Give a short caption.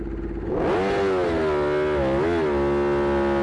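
Aprilia RSV4 Factory's V4 engine through an SC-Project CRT exhaust, held at steady revs on launch control.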